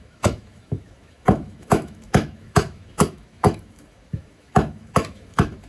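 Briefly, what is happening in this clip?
Small hand axe chopping a wooden cup blank.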